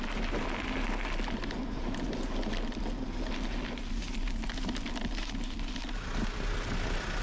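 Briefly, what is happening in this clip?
Wind buffeting the microphone of a camera carried on a moving bicycle, a steady heavy rumble, with frequent knocks and rattles from riding over a rough dirt track.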